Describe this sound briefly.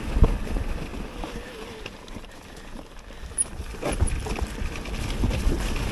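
Mountain bike riding down a snowy trail: rough tyre noise with knocks and rattles from the bike, and wind on the microphone.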